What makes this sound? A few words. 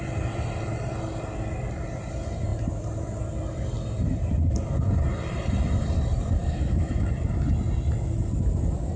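rumble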